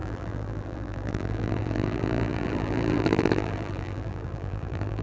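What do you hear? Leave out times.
ATV engines running: a steady low idle.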